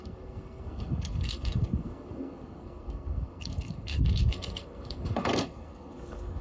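Hand-held wire stripper clicking as it grips and strips insulation from thin red, yellow and black wires: several short clusters of clicks, with a louder brief rasp about five seconds in.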